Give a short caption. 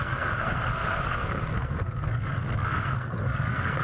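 Wind rushing and buffeting over a skydiver's helmet-camera microphone in freefall, a loud steady rush with a deep rumble.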